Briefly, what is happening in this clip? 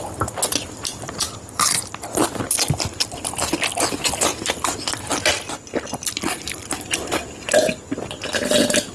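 Close-miked eating sounds: wet chewing and lip-smacking of mouthfuls of curried quail egg and gravy eaten by hand, with many sharp clicks.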